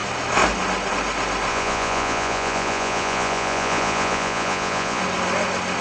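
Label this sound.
construction site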